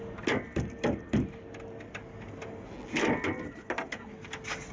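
Clunks and knocks of a car's hood and latch being worked, with a cluster in the first second and a half and another about three seconds in, over a steady faint hum.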